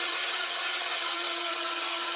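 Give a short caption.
Ikohs ABDA Slim 230 W portable blender blending mango pieces, run by pressing the cup down onto the base.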